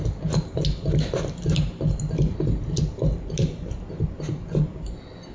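Peeled raw shrimp being squeezed and kneaded by hand in a glass bowl, a wet squelch with each squeeze, about two to three a second. The squelching stops about four and a half seconds in.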